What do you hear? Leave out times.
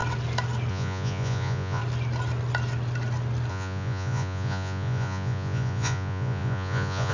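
Metal spoon scraping and tapping a frying pan as melted caramelized sugar is poured into a pan of hot custard, giving a few sharp clicks.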